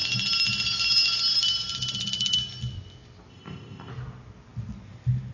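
A small hand bell shaken rapidly, a bright, high-pitched jangling ring of fast repeated strikes for about three seconds that then stops, followed by a few faint knocks.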